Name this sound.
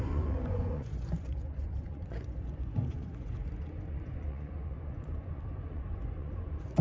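car engine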